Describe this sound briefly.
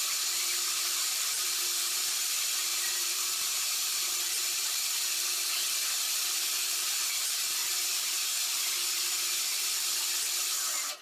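Metal lathe making a facing cut.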